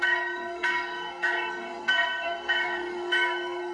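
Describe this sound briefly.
Greek Orthodox church bells ringing.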